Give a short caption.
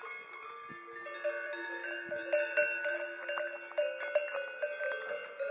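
Cowbells on a grazing herd of cattle, clanking and ringing irregularly as the cows move. Many bells of different pitches overlap.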